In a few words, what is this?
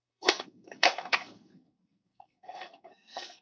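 voice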